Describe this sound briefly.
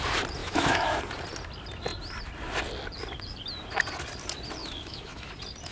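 A backpack being handled and rummaged through on the ground: rustling with scattered sharp clicks, as of buckles and clasps. Small birds chirp in the background.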